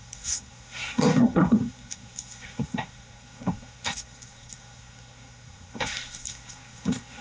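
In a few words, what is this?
pliers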